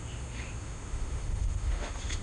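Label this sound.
knife scraping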